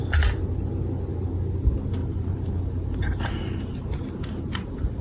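Parts of a .22 IWI Uzi pistol being handled during field-stripping: one sharp click about half a second in, then a few faint clicks and taps. A steady low rumble runs underneath.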